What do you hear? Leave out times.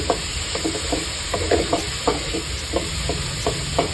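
Chopped tomatoes and ginger sautéing in olive oil in a wok, sizzling steadily.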